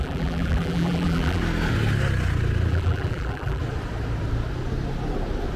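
A motor vehicle passing by on the street: engine rumble and road noise rise to their loudest about two seconds in, then fade away.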